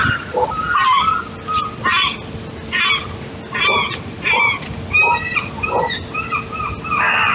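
Carrion crows calling, a run of short harsh caws about one or two a second, with a sharp knock just after the start.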